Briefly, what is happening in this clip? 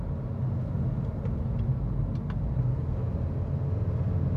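Steady road and engine rumble inside a car driving on a highway.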